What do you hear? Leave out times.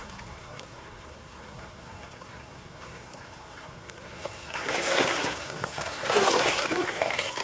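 Creek water running steadily.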